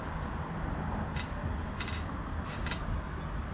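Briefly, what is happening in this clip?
Bicycle creaking and rattling as it rolls, with a few sharp clicks scattered over a steady low rumble.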